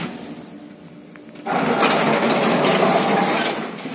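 Automatic sliding doors of a 1978 SamLZ passenger elevator opening: after a short clatter at the start, the door drive starts about one and a half seconds in and runs noisily for about two seconds, then fades.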